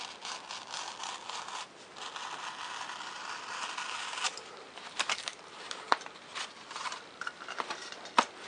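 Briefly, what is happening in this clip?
Hobby knife blade drawn through 3 mm Depron foam sheet and its taped paper template, long scratchy cutting strokes one after another.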